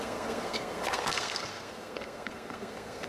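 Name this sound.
tennis ball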